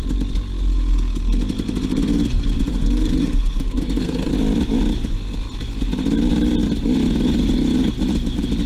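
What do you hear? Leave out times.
2008 KTM 300 XC single-cylinder two-stroke engine running under load as the dirt bike is ridden cross-country. The pitch climbs and falls with the throttle and gear changes.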